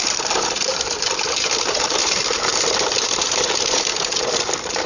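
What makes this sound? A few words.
gravel crunching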